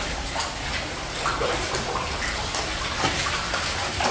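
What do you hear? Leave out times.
Shallow floodwater on a tiled floor splashing and sloshing.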